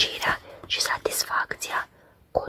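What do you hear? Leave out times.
A woman reading aloud in a hoarse whisper, her voice almost gone from severe laryngitis.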